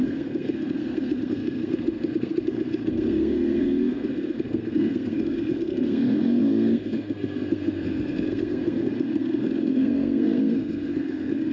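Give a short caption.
KTM XC-W two-stroke dirt bike engine running on the throttle, its pitch rising and falling again and again as the rider rolls on and off.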